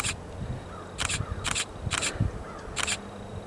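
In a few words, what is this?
freight train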